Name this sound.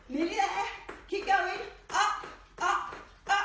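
footsteps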